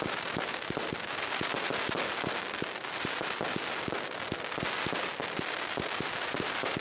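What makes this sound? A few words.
fireworks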